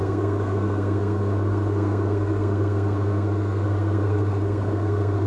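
Steady drone of a Diamond DA42 twin's engines and propellers in cruise, a low hum with a few even tones that holds unchanged.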